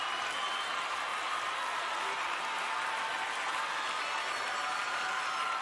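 Large arena crowd applauding and cheering at the end of a figure-skating performance: a steady, unbroken wash of clapping and voices.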